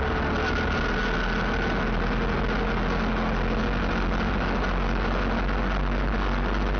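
A vehicle driving along a road: steady engine and road noise with a heavy low rumble.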